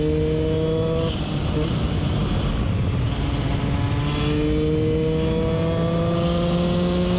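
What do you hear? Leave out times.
KTM 125 EXC two-stroke enduro engine with a DOMA Sixdays exhaust, ridden hard and pulling up through the gears. Its pitch climbs steadily and drops sharply at each gear change, several times over.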